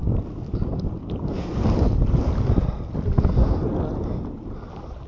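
Gusty wind buffeting the microphone over choppy sea, with water splashing and hissing against an inflatable boat, strongest in the middle seconds.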